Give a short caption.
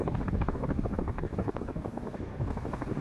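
Wind buffeting the microphone of a camera on a moving bicycle: a steady low rumble with many short ticks and rattles scattered through it.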